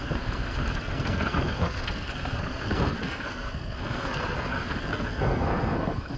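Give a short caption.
Wind buffeting the camera microphone while a Santa Cruz mountain bike rolls fast down a dirt trail. The tyres rumble over dirt and rocks, and the bike clatters and knocks over the bumps again and again.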